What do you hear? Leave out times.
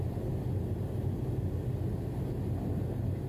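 Steady low drone of aircraft engines and rushing air, heard inside the cabin of a camera plane flying in formation with another airliner.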